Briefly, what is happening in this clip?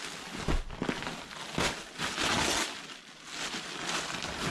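Metallic foil gift wrap crinkling and tearing as a large package is unwrapped by hand, with a plastic-wrapped cushion pulled out of it.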